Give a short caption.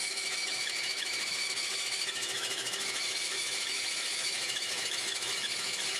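Band saw running with its blade cutting through a thick block of glued-up maple, a steady machine noise.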